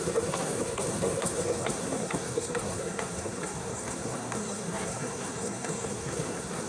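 KBA Rapida 75 five-colour sheetfed offset press running, a steady mechanical hum with a sharp click about twice a second. The clicks grow fainter in the second half.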